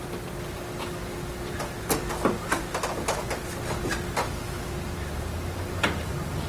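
About a dozen light metallic clicks over two and a half seconds, starting about two seconds in, then two more single clicks near the end. They come from hands working at a ceiling light fixture's metal extrusion while the reflector is seated and set screws are tightened. A faint steady hum sits underneath.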